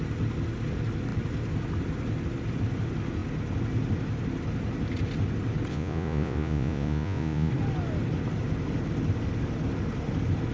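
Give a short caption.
Steady low rumble of a boat's motor running close by, with no change in pitch.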